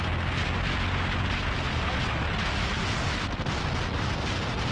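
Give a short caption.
Royal Enfield Classic 350's single-cylinder engine running steadily at high highway speed on a top-speed run, largely buried under loud, steady wind noise on the microphone.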